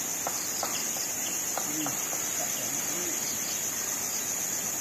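Steady, high-pitched chorus of insects in tropical forest, with a few short faint knocks in the first couple of seconds.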